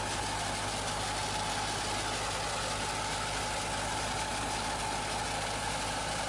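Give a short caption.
Tractor-driven wheat thresher running steadily under load: a constant engine drone from the tractor and the thresher.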